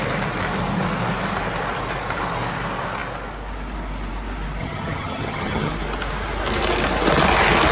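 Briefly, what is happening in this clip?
Model train running on the layout's track: a steady rolling rumble with a low hum.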